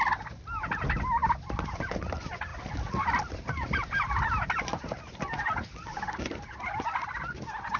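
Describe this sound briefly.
A crowd of hungry farm animals let out for feeding, calling loudly and without pause in a dense, overlapping chorus of squeals and chatter.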